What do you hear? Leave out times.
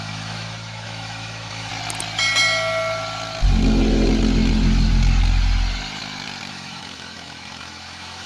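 Eicher 480 tractor's diesel engine running steadily while pulling a rotary tiller through wet mud.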